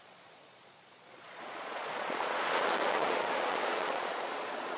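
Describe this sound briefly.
Storm surf breaking on a rocky shore.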